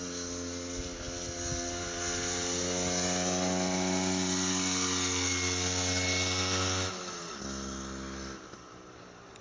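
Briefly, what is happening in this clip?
A Vespa scooter's two-stroke engine, tuned with a Polini 102cc kit and Polini exhaust, accelerating hard uphill.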